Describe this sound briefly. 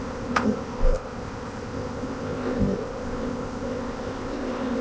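Honey bee swarm buzzing around a hive box entrance: a steady hum of many wings as the bees fly in and land.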